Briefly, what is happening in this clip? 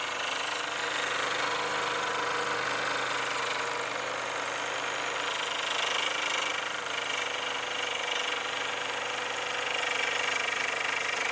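Makita scroll saw running, its blade chattering up and down as it cuts through thin plywood.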